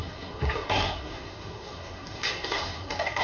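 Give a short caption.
Espresso cup, scale and stainless steel milk pitcher set down on a stainless steel counter and espresso machine drip tray: a string of separate clinks and knocks.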